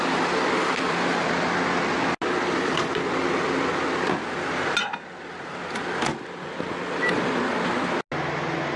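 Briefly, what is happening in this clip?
Small electric vacuum pump running steadily, pulling down a vacuum chamber to degas a cup of liquid.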